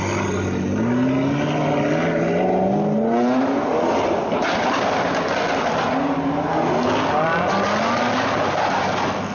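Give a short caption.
Exotic sports car engines, including a Lamborghini Huracán and a McLaren 720S, revving and accelerating away one after another. The engine pitch climbs repeatedly as each car pulls off and runs up through the revs.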